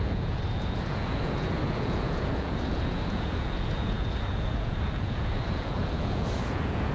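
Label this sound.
wind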